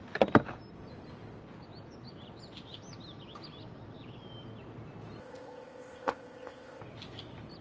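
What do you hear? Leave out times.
An ornate box set down on rock and its lid handled.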